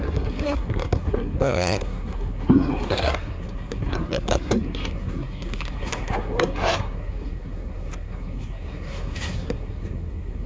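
Stiff paper pages of a handmade artist's book rustling and scraping in short, irregular bursts as they are handled and turned.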